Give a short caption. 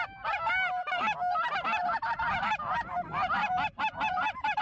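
Goose calls blown by several hunters, a dense run of quick honks and clucks, mixed with the honking of the flocks of geese overhead. It goes on without a break.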